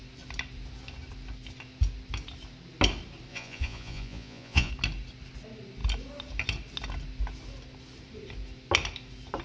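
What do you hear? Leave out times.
Wooden rolling pin knocking and clacking irregularly against a countertop as pizza dough is rolled out, with a steady low hum underneath.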